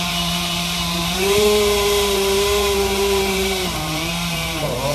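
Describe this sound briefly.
Chainsaw running and cutting, its engine pitch dipping and climbing back again and again as the chain takes load in the oak wood.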